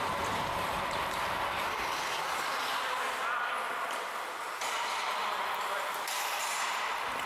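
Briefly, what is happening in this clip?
Ice hockey play heard from a skating referee: continuous skate-on-ice noise, scattered sharp knocks of sticks and puck, and distant players' calls echoing in the rink.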